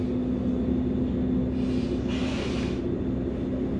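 Steady low rumble and hum of the Transwa WDA-class diesel railcar, heard from inside the carriage. A brief hiss comes about two seconds in.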